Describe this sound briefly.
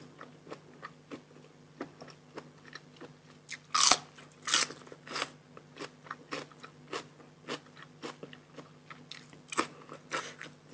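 Close-up eating sounds: a person biting and chewing raw shrimp with fresh bitter gourd, a steady run of sharp, crisp crunches.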